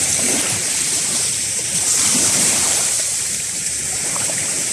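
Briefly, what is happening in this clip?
Small sea waves breaking and washing over a shingle beach, with wind on the microphone.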